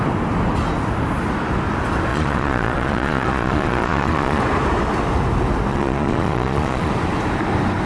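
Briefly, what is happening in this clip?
Steady, loud vehicle engine and road noise.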